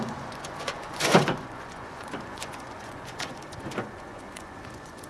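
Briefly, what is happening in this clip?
Metal cooking grates of a Char-Griller Gambler portable charcoal grill being set in place by gloved hands.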